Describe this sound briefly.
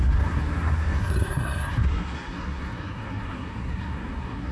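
Wind rumbling on the microphone.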